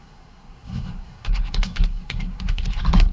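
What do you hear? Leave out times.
Typing on a computer keyboard.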